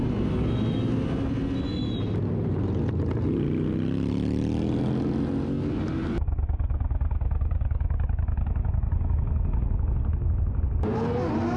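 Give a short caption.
Sport motorcycle engines revving and accelerating, the engine pitch climbing and dropping again and again as the throttle is worked.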